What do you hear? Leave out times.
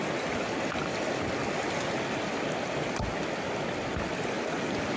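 Shallow stony river flowing steadily over rocks, with a few sharp, scattered clacks of stones knocking together as they are set in the water to build a small stone dam.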